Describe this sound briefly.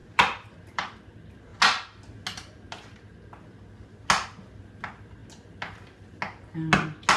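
Wooden rolling pin knocking on the back of a knife blade to crack a slab of hard, set treacle toffee into squares on a wooden chopping board: a dozen or so sharp knocks at uneven intervals, some with a short ring.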